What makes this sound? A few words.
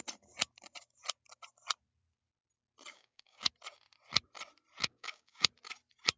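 scissors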